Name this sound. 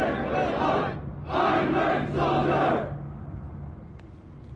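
soldiers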